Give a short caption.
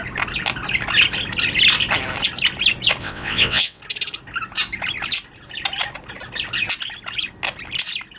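Pet budgerigars (parakeets) chirping and trilling, a busy run of chatter mixed with sharp squawks.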